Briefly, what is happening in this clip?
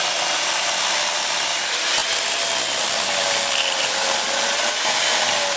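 Corded electric chainsaw cutting and smoothing myrtlewood. Its motor whine dips and recovers again and again as the bar is pressed into the wood and eased off.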